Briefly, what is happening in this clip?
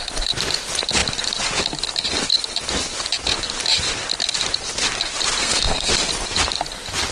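Footsteps crunching through snow at a steady walking pace.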